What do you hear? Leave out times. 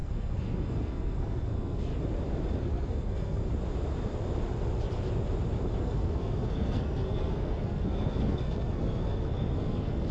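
Wind buffeting a roof-mounted GoPro Hero 10 over the road and tyre noise of a car driving along, a steady loud rumble.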